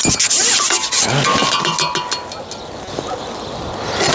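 Carbon fishing pole being handled and slid back: rubbing hiss from the sections, light clicks and knocks, and a short squeak about one and a half seconds in.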